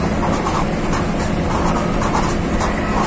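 Marker pen writing a word on paper: faint, short scratching strokes of the tip across the sheet.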